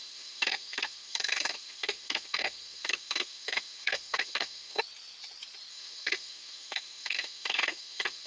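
Mallet striking a chisel to chop a mortise in a maple slab: a string of sharp knocks at an uneven pace, roughly two a second, some coming in quick pairs.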